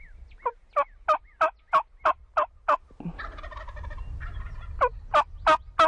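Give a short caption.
Turkey yelps blown on a wingbone call.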